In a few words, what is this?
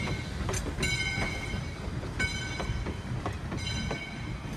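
steam locomotive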